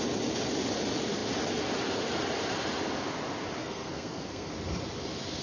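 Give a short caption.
Ocean surf.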